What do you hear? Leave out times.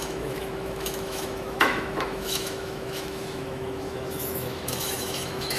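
Hand tools and metal parts clinking and scraping in a car's engine bay.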